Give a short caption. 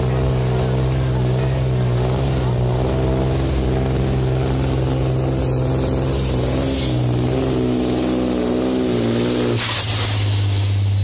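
Heavy truck's diesel engine running hard under full load during a truck pull, its pitch wavering as it strains.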